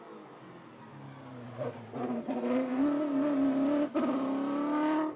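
Open-wheel single-seater race car's engine at full throttle as it climbs past, the note rising and loudest about three to five seconds in. A brief break with a click a little after four seconds is a gear change, and the sound falls away quickly near the end.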